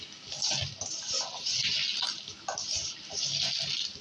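A hand mixing chopped raw potato, onion and green chili in a stainless steel bowl: a wet, squishy rustling of vegetable pieces that comes and goes irregularly as the hand works them.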